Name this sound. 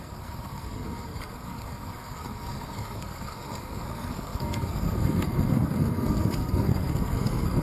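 wind noise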